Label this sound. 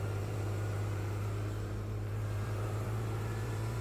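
diesel engine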